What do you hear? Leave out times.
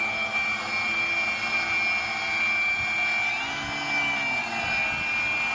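Twin small electric DC motors driving a homemade foam boat, running with a steady high whine. Their pitch swells up and falls back several times.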